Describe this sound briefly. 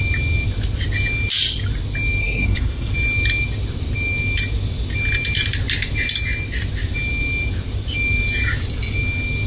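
Plastic toy vehicles being handled: scattered sharp clicks and knocks of plastic parts.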